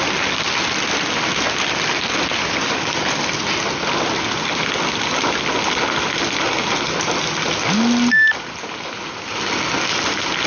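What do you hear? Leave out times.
Steady rain falling on wet pavement and puddles.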